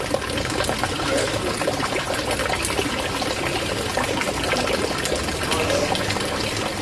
Gars am Kamp, Österreich - village well
Niederösterreich, Österreich